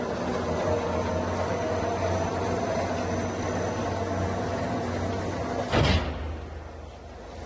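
Embossing roll mill running, pressing a raised checker pattern into 3 mm steel plate: a steady mechanical drone with a low hum. About six seconds in there is a single loud bang, after which the noise drops briefly.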